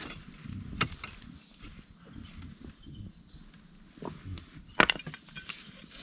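A pickaxe striking into packed soil and stones: a few scattered dull strikes, two of them close together about four and a half seconds in, with scraping of earth between.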